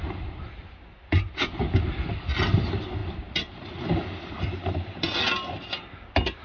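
Plastic kayak hull scraping and sliding over packed snow, pushed along in short jabs into the snow, with several sharp knocks and crunches among the rubbing.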